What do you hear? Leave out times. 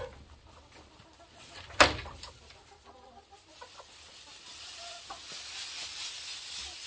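Hens clucking in a coop while dry straw rustles and crackles as it is carried in and spread.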